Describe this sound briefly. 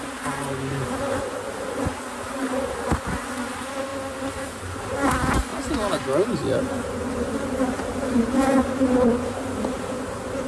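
A colony of honey bees buzzing around an opened hive: a steady hum of wingbeats, broken by a few sharp knocks.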